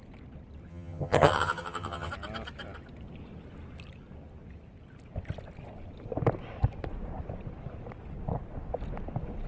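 Water sloshing and slapping against the hull of a pedal water bike as it rocks on choppy sea, with scattered knocks from about five seconds in. About a second in comes a sudden loud sound that fades over a second and a half.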